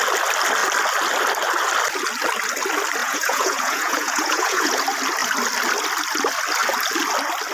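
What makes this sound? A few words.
flowing water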